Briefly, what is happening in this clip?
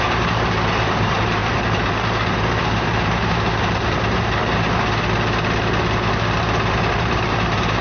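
Heavy diesel machinery running at a steady speed: a constant low engine hum with a noisy mechanical rumble over it and no change in pace.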